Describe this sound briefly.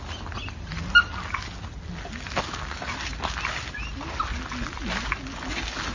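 Pembroke Welsh corgi sniffing in quick, irregular snuffles as it searches for a scent around a tractor's wheel.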